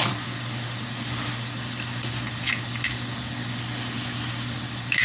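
A few faint, sharp clicks and taps of a small plastic pocket nasal inhaler being handled and uncapped, over a steady low hum.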